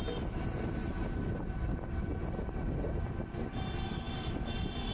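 Steady low rumble of road and traffic noise heard from a moving battery-powered e-rickshaw. A thin, high steady tone joins near the end.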